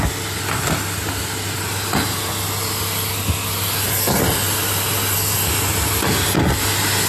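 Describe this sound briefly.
Vacuum cleaner running steadily with a low hum and rushing suction, as it picks up balloons and fluff. Frequent irregular knocks and rattles come and go over it.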